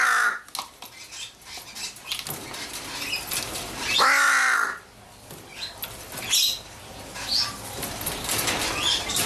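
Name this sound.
crow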